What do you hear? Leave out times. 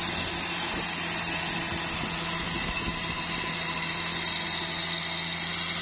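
Mitsubishi Fuso truck's diesel engine pulling hard up a steep climb under load, a steady heavy drone that holds its pitch.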